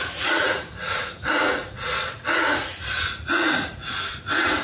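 A man panting hard between burpees, quick breaths about twice a second, winded from a long set of six-count burpees.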